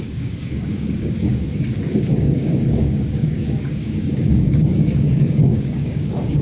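Thunder rumbling low from a passing thunderstorm, growing louder about one and a half seconds in and swelling again past the middle.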